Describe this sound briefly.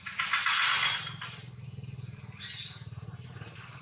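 Macaques in a tree giving a few short, harsh calls.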